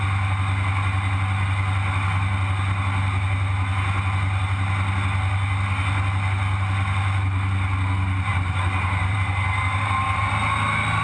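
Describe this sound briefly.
Sandrail's engine running steadily while driving on the road, heard from on board the open buggy.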